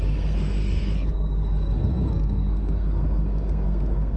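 Fishing boat's engine running with a steady low rumble, mixed with wind on the open water. A higher hiss cuts off about a second in.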